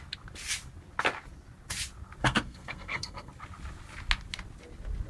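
German shepherd puppy panting: short breathy puffs about half a second apart, with a few faint clicks.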